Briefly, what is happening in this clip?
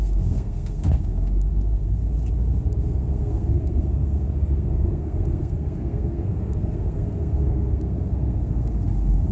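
Steady low rumble of a car on the move, heard from inside the cabin, with a few short knocks scattered through it.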